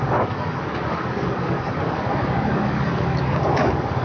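Motorcycle engine running steadily at low speed, heard from the rider's seat, with two brief sharper sounds about half a second in and near the end.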